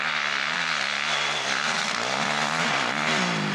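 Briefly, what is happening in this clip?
Motocross bike engine revving and changing pitch as the rider accelerates and shifts along the track.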